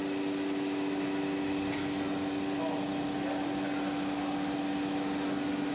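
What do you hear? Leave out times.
Anderson CNC router running, with a steady hum and whine from its spindles and drives and the noise of a router bit cutting a wood panel.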